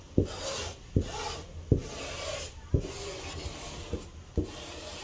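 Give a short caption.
Tailor's chalk rubbing across cotton fabric in repeated scratchy strokes as a curved pattern line is marked.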